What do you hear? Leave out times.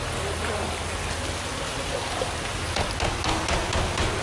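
Steady faint hiss of running water in the fish tanks.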